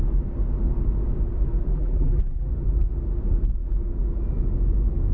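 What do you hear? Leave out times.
Car being driven: steady engine and road noise, a low rumble with a steady hum, broken by a few momentary dips.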